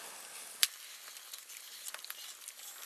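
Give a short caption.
Wooden spoon stirring in a stainless steel saucepan of hot sodium hydroxide solution, with scattered sharp clicks and knocks of the spoon against the pan over a faint hiss.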